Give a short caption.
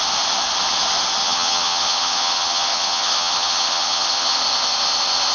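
Vertical metal-cutting bandsaw running and sawing a knife blank out of an old steel file: a steady high whine over a hiss of the blade cutting through the steel.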